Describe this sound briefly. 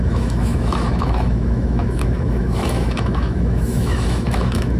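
Hands handling small objects on a tabletop: scattered light clicks and taps.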